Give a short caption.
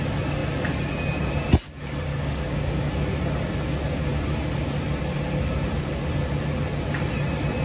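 Steady industrial machinery noise with a low hum.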